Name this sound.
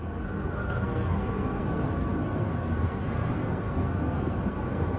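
ambient rumble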